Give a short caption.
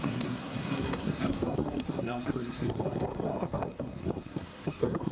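Rattling and road rumble from a moving electric-assist pedicab, with many irregular knocks.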